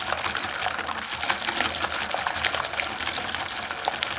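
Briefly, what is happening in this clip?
Egg whites beaten briskly with a silicone-coated balloon whisk in a glass bowl, loosened until no lumps remain: a steady wet swishing and sloshing full of small clicks.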